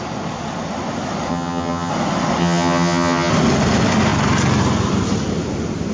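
Road traffic noise: a motor vehicle passes, growing louder to a peak about three and a half seconds in and then fading, over a steady background rumble.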